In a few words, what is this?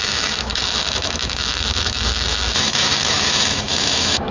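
MIG welder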